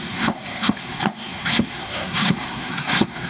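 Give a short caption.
Cleaver slicing a galangal root on a wooden chopping block, each cut ending in a sharp knock of the blade on the wood.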